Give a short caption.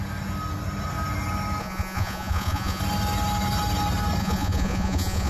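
CSX freight train's diesel locomotive passing close by, its engine running and the wheels rolling on the rails, growing steadily louder as the locomotive draws level.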